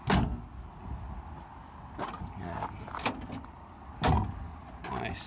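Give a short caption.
Doors of a 1959 Oldsmobile Super 88 being worked by hand.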